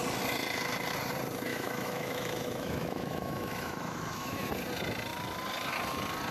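A light helicopter's turbine and rotor run at speed on the ground, just before it lifts off. The noise is a loud, steady whir, with a faint whine that rises slightly after the middle.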